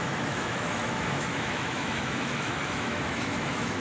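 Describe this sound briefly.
Machinery of a PE film recycling washing line running.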